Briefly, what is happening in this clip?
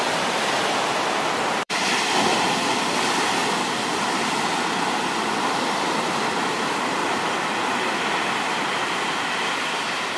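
Ocean surf breaking and washing up a sandy beach.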